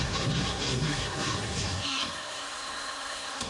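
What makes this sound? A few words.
saw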